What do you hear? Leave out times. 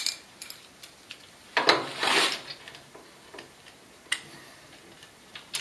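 Irregular metallic clicks and clatter of a bolt and plastic knob being fitted to a portable generator's steel handle bracket, with two longer bursts of rattling and scraping.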